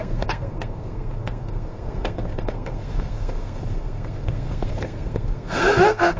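A man's loud, sharp gasp with a short voiced cry, about five and a half seconds in, over a low steady hum.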